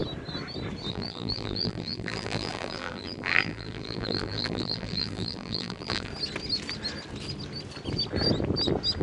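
Mallard ducklings peeping constantly, many short high peeps several a second. A single louder, lower call stands out about three seconds in.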